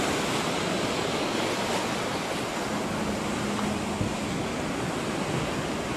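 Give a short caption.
Rough sea surf breaking and churning in a steady rush, with wind buffeting the microphone.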